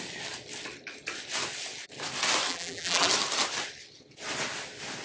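Clear plastic wrapping crinkling and rustling as it is pulled off a floor lamp's bundled wooden tripod legs, in uneven surges, loudest a little past the middle.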